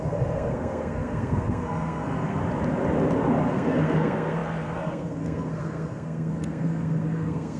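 The engine of a small single-engine water-bomber float plane droning in the distance as it makes its water drop and climbs away. It grows louder for a couple of seconds, then falls back sharply about halfway through.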